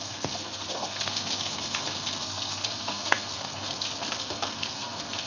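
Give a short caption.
A wide pot of beef rib soup (sop konro) at a rolling boil, bubbling steadily.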